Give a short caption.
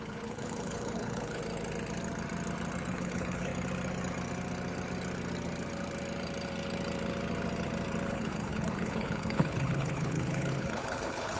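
Volvo Penta 7.5 hp four-stroke outboard, a Honda B75 twin, idling steadily in a test tank, its speed drifting slightly up and down.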